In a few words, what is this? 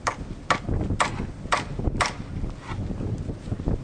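hammer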